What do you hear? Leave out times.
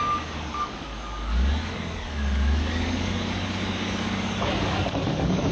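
Cat 966G wheel loader's diesel engine working, revving up and down over and over.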